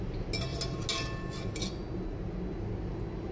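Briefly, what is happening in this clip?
Stainless steel wire skimmer clinking against a metal colander and pot while boiled raw-mango pieces are scooped out and tipped in to drain.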